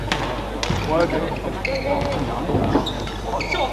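Indistinct voices murmuring over a steady low hall hum, with a few sharp taps on the court floor.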